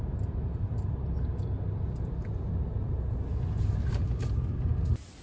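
Steady low rumble, strong in the bass and fluttering in level, that cuts off suddenly near the end.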